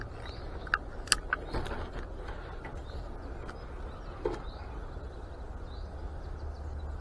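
A few sharp clicks and light knocks of fishing gear as a carp rod is set down in place, over a steady low rumble, with birds chirping faintly.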